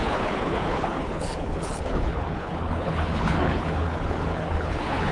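Wind buffeting the microphone over a steady wash of water at the shore, with a faint low hum underneath in the middle.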